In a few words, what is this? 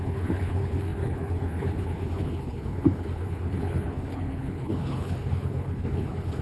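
boat engine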